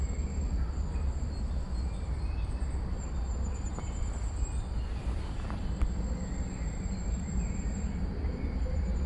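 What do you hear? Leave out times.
Woodland ambience: insects chirring steadily, with a higher pulsing trill, and scattered short bird calls over a low rumble.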